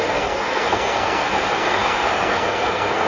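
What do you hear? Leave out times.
A steam-hauled train passing, headed by LNER A4 Pacific 60019 Bittern, a three-cylinder streamlined locomotive.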